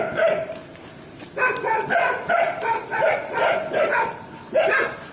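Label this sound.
dog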